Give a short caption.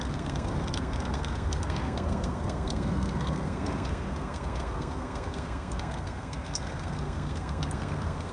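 Water draining from the bottom of a terracotta pot of freshly watered compost, dripping onto a wooden seat: a faint, irregular patter of drops over a steady low background rumble.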